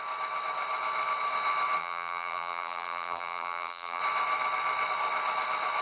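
HO scale Rapido VIA Rail F40PH-2D model locomotive running along the track, its motor and drivetrain whirring under the steady diesel engine sound from its onboard sound system. The sound fades in at the start, with a brief high blip about midway.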